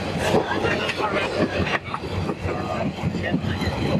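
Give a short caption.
Moving passenger train heard from inside the carriage: the steady running noise of the train with people's voices talking over it.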